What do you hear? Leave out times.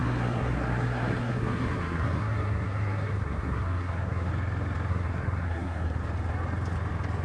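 Off-road UTV engine running steadily with a low hum.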